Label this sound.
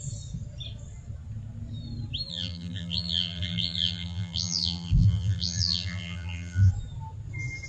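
birds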